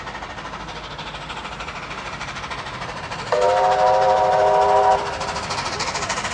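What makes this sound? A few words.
steam whistle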